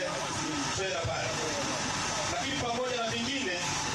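A man speaking Swahili into a handheld microphone, talking continuously over a steady background noise.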